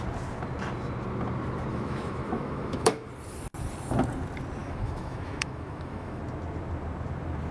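Car hood latch releasing with one sharp metallic click about two and a half seconds in, then a softer thump as the hood is lifted, over a steady low hum.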